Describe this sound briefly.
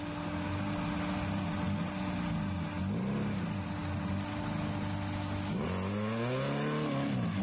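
Modified Suzuki Gypsy's engine revved again and again under load as it climbs out of a sandy trench, its pitch rising and falling with each burst of throttle.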